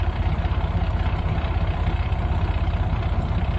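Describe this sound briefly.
Tractor diesel engine idling steadily behind a rear-mounted forestry winch, with a few brief knocks.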